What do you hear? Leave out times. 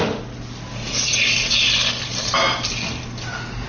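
Hands mixing ground meat and bread in a stainless steel mixing bowl, with irregular scraping and a few sharp knocks against the metal.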